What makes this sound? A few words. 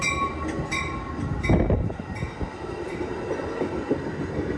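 commuter train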